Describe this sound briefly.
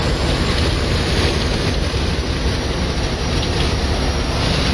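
Steady road noise inside a vehicle cabin at highway speed: a deep rumble from tyres and drivetrain with a rushing wash of wind, some of it buffeting the phone's microphone.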